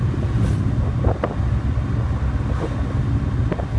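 Corvette Stingray's 468 cubic-inch big-block V8 running at a steady cruise, a low even rumble, with wind noise on the microphone.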